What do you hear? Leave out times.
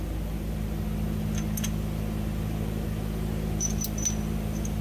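Scattered sharp clicks and clinks of metal parts being handled on an open diesel cylinder head.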